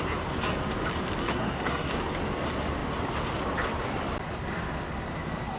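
Outdoor ambience: a steady low rumble with scattered faint clicks. About two-thirds of the way in, a steady high-pitched buzz of summer cicadas comes in.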